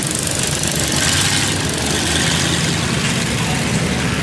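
Engines of lifted mud trucks idling and running steadily, a constant deep engine sound with no revving.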